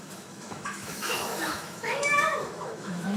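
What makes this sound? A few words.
voices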